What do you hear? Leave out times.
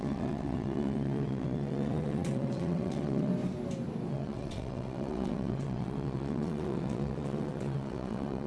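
Inside a Mercedes-Benz Citaro G articulated bus: its OM 457 hLA six-cylinder diesel runs steadily at idle.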